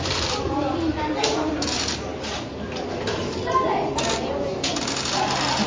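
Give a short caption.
An irregular run of quick hand slaps from children high-fiving people walking past, over the voices and chatter of children and adults.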